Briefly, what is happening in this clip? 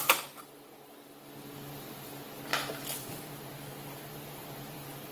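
Recoil starter rope pulled on a vintage Briggs & Stratton 3 hp flathead engine: a short whirring burst of cranking that does not catch, ending in a clack as the handle snaps back.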